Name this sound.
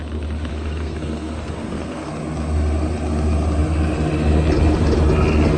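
chairlift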